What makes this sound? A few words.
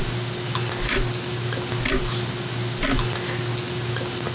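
clock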